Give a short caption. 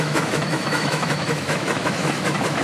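1877 Rogers 4-4-0 steam locomotive and its wooden carriages rolling along the track, with rapid clickety-clack of wheels over the rails.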